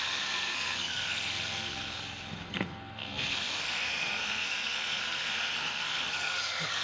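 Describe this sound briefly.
Handheld electric drill boring a twist bit into a thick aluminium gearmotor housing.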